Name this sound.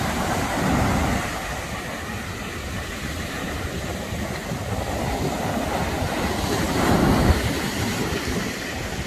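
wind and surf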